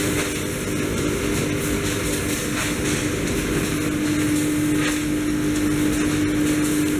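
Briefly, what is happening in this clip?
Rice-packing conveyor line and baling machine running.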